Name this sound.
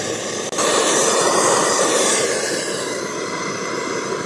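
gas stove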